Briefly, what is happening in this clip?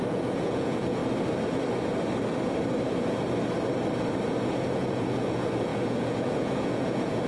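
Fokker 50 twin-turboprop airliner's engines and propellers heard from the cockpit on final approach.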